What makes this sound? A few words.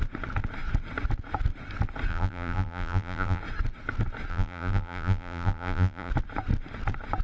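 footsteps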